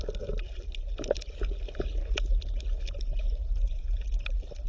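Underwater bubbling and gurgling: irregular small pops and clicks over a steady low rumble.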